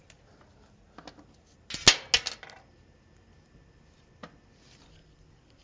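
A few sharp clicks and knocks of a washing machine's power plug being handled against a portable power station's plastic case. The loudest is a quick cluster of two or three knocks about two seconds in.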